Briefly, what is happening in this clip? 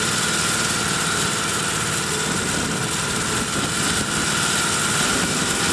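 Small engines of a 1970s Sears riding mower and a Polaris 250 ATV running together, hitched for a pulling contest.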